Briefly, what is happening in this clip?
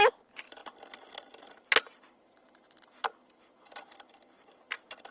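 Light metal clicks and taps as through-bolts are threaded into a starter motor's end housing and turned with a hex driver.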